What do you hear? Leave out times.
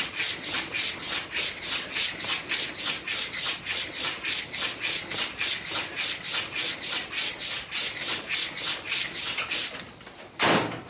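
Straight razor being stropped on a leather strop.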